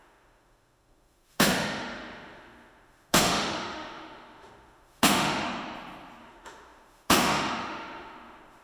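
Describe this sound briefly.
Hammer blows on a manual hand impact driver set in a flathead slot cut into a seized Torx door-hinge bolt, struck to shock the bolt loose.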